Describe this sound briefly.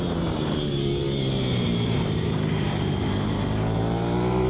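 Pit bike's single-cylinder four-stroke engine at race pace, heard from on board.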